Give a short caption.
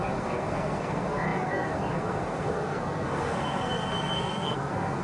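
Steady rumble of city traffic ambience.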